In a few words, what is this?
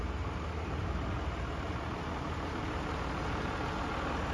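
truck engine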